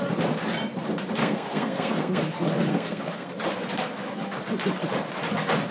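A bunch of helium balloons, latex and foil, shaken by their ribbons so that they bump and rustle against each other, with frequent irregular light knocks.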